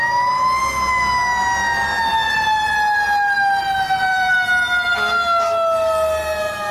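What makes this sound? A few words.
fire truck siren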